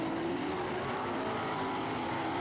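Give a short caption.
Several dirt-track speedway race cars lapping an oval together, their engines revving up and falling away as they go through the corners, heard as overlapping rising and falling tones.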